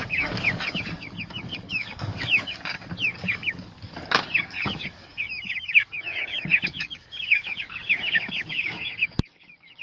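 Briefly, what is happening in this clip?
A crateful of three-week-old meat chickens peeping nonstop, many short falling chirps overlapping.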